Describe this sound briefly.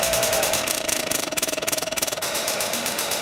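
Electromechanical clacking from a GPO Uniselector stepping switch and the 1930s GPO flap telephone indicators it switches in sequence.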